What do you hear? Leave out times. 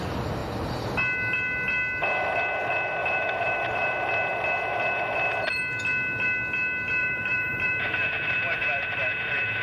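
Brightline passenger trains sounding their horns and running by.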